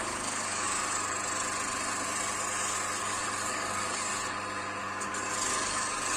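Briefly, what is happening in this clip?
Electric bench motor spinning an abrasive wheel on an extended shaft, a steady hum with an even hiss as a sickle's grooved handle is ground against the wheel.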